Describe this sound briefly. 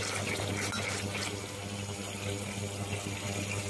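A spoon stirring and scraping through sugar syrup bubbling in a stainless steel pot on an induction hob, the syrup starting to caramelise.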